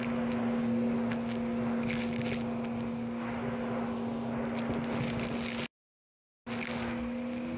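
Vacuum cleaner running with a steady hum while its hose-end nozzle sucks up a pile of carpet dirt, lint and small plastic bits, which crackle and click as they rattle up the wand. The sound cuts out completely for under a second about six seconds in.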